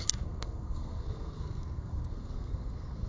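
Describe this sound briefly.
Steady low wind rumble on the microphone.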